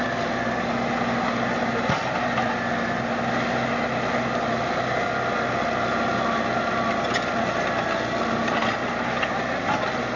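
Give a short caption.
Caterpillar crawler's diesel engine running steadily as the tracked machine pushes through brush, a constant drone.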